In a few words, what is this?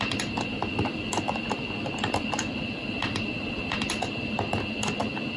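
remote control buttons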